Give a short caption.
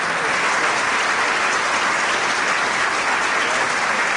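Large audience applauding, steady and unbroken.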